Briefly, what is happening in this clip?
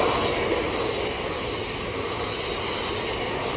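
Cement tank wagons of a freight train rolling through on the rails.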